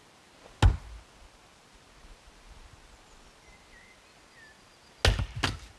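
Fiskars X25 splitting axe chopping firewood: a sharp chop about a second in, then another chop near the end, followed closely by two lighter knocks.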